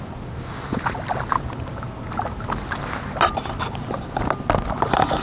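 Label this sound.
fish splashing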